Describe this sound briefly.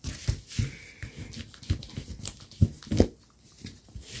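Origami paper being folded and creased by hand on a tabletop: soft, irregular rustles, crinkles and scrapes.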